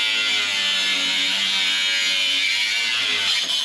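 Angle grinder with a cutting disc slicing through steel plate: a loud, steady high-pitched grinding whine whose pitch wavers slightly as the disc bites.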